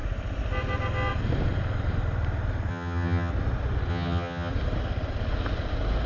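Motorcycle on the move: the Yamaha MT-15 V2's engine running under a steady low rumble of riding noise. About half a second in, a vehicle horn sounds once, a short honk of well under a second.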